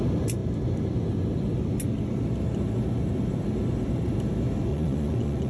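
Steady low rumble of jet airliner cabin noise in flight: engine and airflow noise heard from inside the cabin. Two faint clicks come in the first two seconds.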